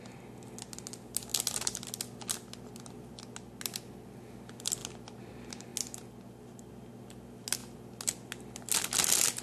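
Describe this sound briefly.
Clear plastic bags holding plastic model-kit runners crinkling in irregular bursts as they are handled, over a steady low hum.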